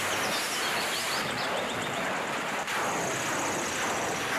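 Truck-mounted multiple rocket launcher firing a salvo: a steady, loud roar of rockets leaving the launch tubes.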